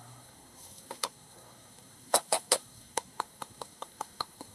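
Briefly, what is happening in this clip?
Curry sizzling in a wok over a wood fire, with occasional single clacks of a wooden spatula against the pan as it is stirred.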